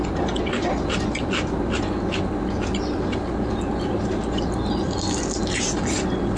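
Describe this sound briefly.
Eating chicken biryani by hand: fingers picking and tearing at fried chicken drumsticks with faint clicks and crackles, and biting and chewing, over a steady low hum.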